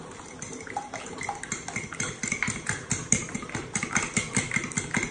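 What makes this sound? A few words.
fork in bowl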